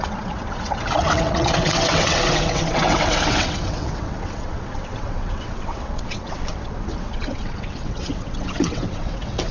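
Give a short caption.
Water splashing and trickling as a released striped bass kicks at the surface and swims off.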